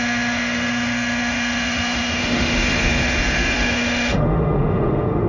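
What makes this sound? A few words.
electrical hum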